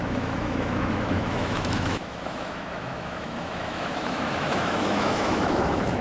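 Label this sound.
car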